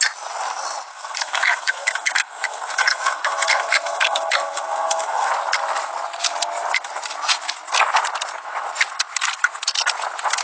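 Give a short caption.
Drink cans, plastic bottles and other litter clattering, clinking and crinkling as they are pulled from under a rock overhang and dropped onto a growing pile.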